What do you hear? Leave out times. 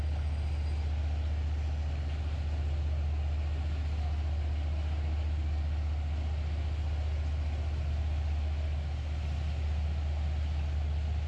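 Fireboat 7, a fire service catamaran, with its diesel engines running in a steady low drone as it moves away from the pier.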